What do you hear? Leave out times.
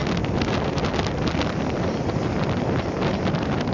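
Strong wind buffeting the microphone over the steady running noise of a train crossing a railway bridge over the sea.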